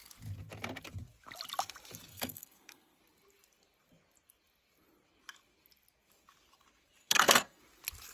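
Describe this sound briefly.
Water sloshing and splashing in a shallow plastic tub as a hand rummages through it, in two spells.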